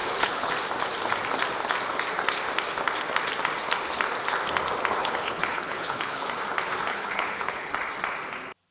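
Audience applauding, many hands clapping together at a steady level; the applause stops abruptly near the end.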